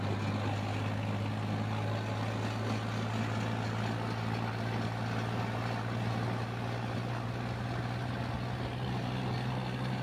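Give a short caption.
Sonalika 745 tractor's diesel engine running steadily under way, heard from the driver's seat.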